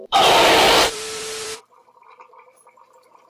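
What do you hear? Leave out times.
Single-serve pod coffee maker brewing into a glass mason jar: a quiet steady pump hum with faint gurgling and dripping.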